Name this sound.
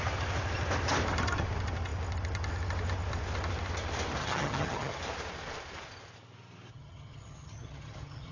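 utility vehicle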